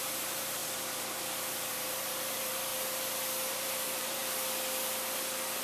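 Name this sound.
floor scrubbing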